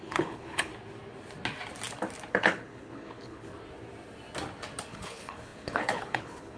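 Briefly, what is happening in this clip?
Plastic food packaging crinkling and clicking in irregular bursts as a pack of sliced ham is handled and opened.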